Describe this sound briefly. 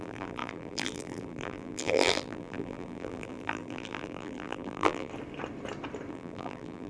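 Close-miked eating: biting into and chewing a thin-crust pizza slice spread with garlic dipping sauce.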